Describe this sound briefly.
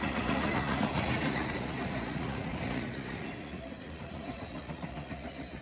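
Freight cars of a BNSF mixed freight train rolling past close at speed: a continuous rush of steel wheels on rail with clacking over the rail joints, swelling and easing as tank cars and covered hoppers go by.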